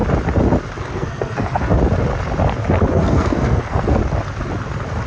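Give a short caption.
Wind buffeting the microphone: an uneven low rumble that swells and falls.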